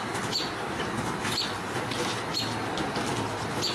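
A small bird chirping: five short, high, sharp chirps at uneven intervals of about half a second to a second.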